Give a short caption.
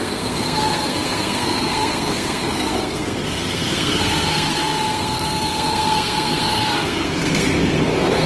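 Wide-format inkjet banner printer running. The print-head carriage sweeps back and forth.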